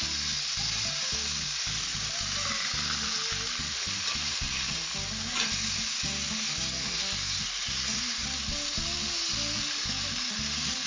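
Braising steaks sizzling steadily as they sear in hot oil in a stainless steel frying pan while being turned with tongs, with a single sharp click about halfway through.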